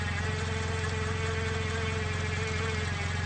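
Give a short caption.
A few light knocks as wooden 4x4 posts are handled.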